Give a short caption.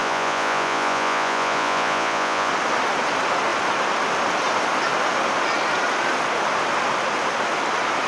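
Heavy rain pouring onto shallow floodwater: a dense, steady hiss.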